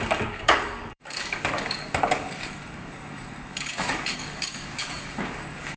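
Scattered clicks and knocks of hand tools and plastic trim parts being handled on a car's stripped front end, with two brief dropouts to silence, about half a second in and near the end.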